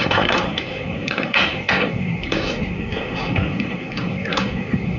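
A cat eating from a plastic feeder bowl: small irregular crunches and clicks, a few a second and strongest about one and a half seconds in, over a faint steady hum.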